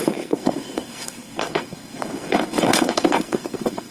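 Short, irregular crinkling rustles and light clicks, several in quick clusters around the middle.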